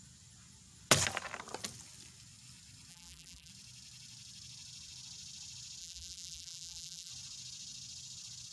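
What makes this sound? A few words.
gunshot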